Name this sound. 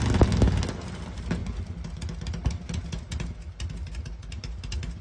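motorcycle engine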